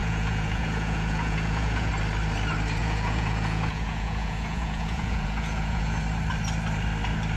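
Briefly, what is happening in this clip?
Engine of a heavy earthmoving machine running steadily under work. The sound drops off.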